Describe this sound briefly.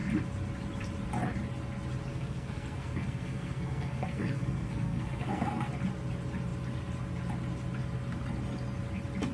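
Bathwater sloshing and dripping in a tub, with a steady low hum.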